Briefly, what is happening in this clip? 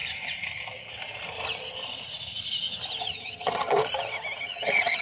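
Axial SCX24 Gladiator micro crawler's small brushed electric motor and gears whining as it crawls over rock, the pitch wavering with the throttle.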